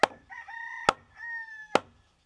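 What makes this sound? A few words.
machete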